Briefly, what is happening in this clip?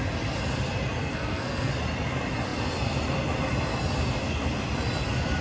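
Empty intermodal flatcars of a passing freight train, their wheels rumbling on the rails.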